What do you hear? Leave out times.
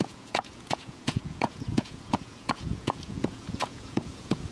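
Pestle pounding ingredients in a mortar.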